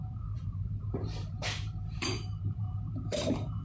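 A few sharp knocks and clatters, the loudest about three seconds in, as a beer glass is handled at a tap tower, over a steady low hum.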